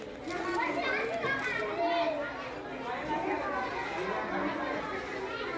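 Many children and adults talking at once in a hall, overlapping unintelligible chatter.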